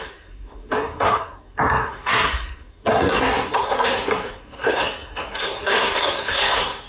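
Wooden cutting boards and kitchen utensils knocked and shifted about in a sink: a few separate sharp knocks in the first half, then a busier run of clattering and scraping.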